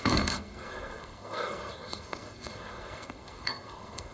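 Two sharp metal knocks right at the start as a ratchet wrench is handled and set down beside a cast-iron rear brake caliper. This is followed by quiet handling of the caliper and one short click a little before the end.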